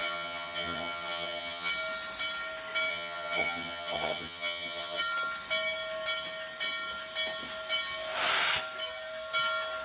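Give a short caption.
Norfolk & Western J-class steam locomotive 611 standing with steam up.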